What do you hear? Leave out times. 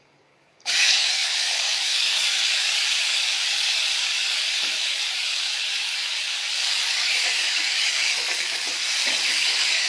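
Marinated chicken pieces going into hot oil in a nonstick frying pan.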